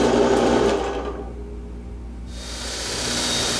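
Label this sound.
bandsaw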